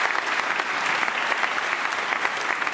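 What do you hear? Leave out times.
Audience applauding.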